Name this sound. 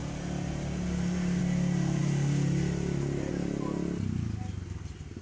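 vehicle engine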